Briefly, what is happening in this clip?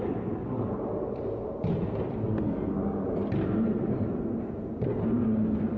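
Tennis ball struck by rackets in a doubles rally.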